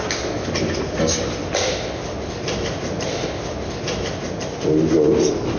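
Handling noise at close range: rustling and small clicks as hands and clothing move, with one sharper click a little under two seconds in, under a brief spoken exchange.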